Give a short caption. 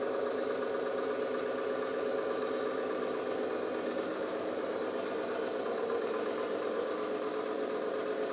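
ST05G-CNC Stirling engine test stand running steadily, the engine coupled to its 2 kW induction-motor dynamometer: a continuous mechanical hum with a thin high whine over it.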